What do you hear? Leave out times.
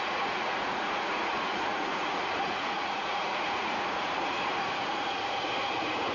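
Tobu 50000-series (50090-type) electric commuter train approaching and running past without stopping.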